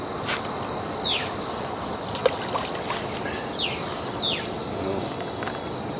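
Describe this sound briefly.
Steady chorus of insects, a continuous high buzz.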